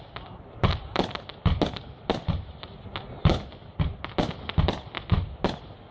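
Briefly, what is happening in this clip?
Aerial fireworks launching and bursting.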